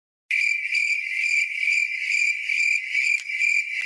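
Crickets chirping: a steady high-pitched trill that starts about half a second in and keeps on without a break.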